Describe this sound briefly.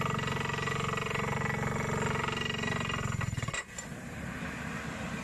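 Borehole drilling rig running while it drills with air flushing, blowing dust and cuttings out of the hole.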